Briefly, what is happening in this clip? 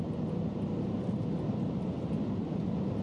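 Steady airliner cabin noise on approach to landing: jet engines and rushing air heard from a window seat over the wing, with the flaps extended.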